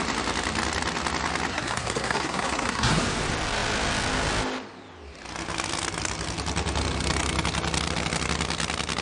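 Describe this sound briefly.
Supercharged nitromethane-burning drag-racing engine running, a harsh rapid crackle like machine-gun fire from the open exhaust headers.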